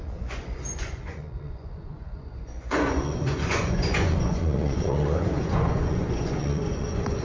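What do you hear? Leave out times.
Vintage 1945 Otis geared traction elevator: a steady low hum during the ride, with a few faint clicks.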